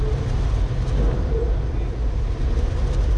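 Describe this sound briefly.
Ferrari engine and road noise heard from inside the moving car's cabin: a steady low rumble.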